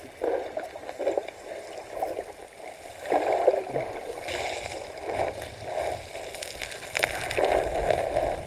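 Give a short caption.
Muffled underwater water noise picked up by a submerged camera: irregular sloshing and gurgling surges, with a few sharp knocks.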